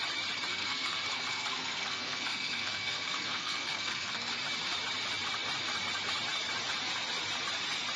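Automatic sleeve labeling machine running: a loud, steady mechanical hum with two steady high-pitched whines over it, cutting off suddenly at the very end.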